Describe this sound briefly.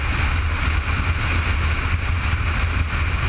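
Motorcycle riding at road speed, heard from a camera mounted on the bike: steady engine drone mixed with wind rushing over the microphone.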